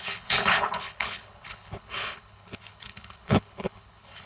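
A picture book's paper page being turned by hand: a quick rustle and rub of paper about half a second in, followed by a few faint soft rustles.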